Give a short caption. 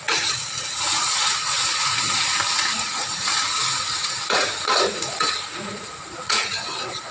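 Stir-frying in a wok: a steady sizzle of mushrooms and midin fern in hot oil, with a metal spatula repeatedly knocking and scraping against the wok.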